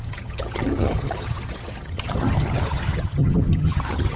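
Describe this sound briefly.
Water sloshing and slapping against the plastic hull of a Wilderness Systems Tarpon 120 sit-on-top kayak in irregular surges, with wind buffeting the microphone.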